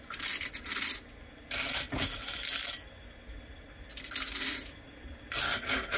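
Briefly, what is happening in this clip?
Whole roasted coffee beans rattling and clattering against stainless steel as they are scooped from a metal canister and tipped into a stainless steel hand coffee grinder, in repeated short bursts.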